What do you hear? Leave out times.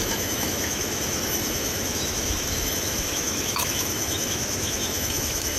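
Insects droning steadily at a high pitch, with a few light clicks.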